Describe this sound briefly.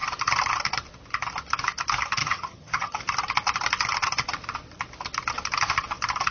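Fast, continuous typing on a mechanical keyboard with Alps Salmon switches and Apple Extended Keyboard II keycaps: a dense stream of keystroke clacks, broken by a few brief pauses.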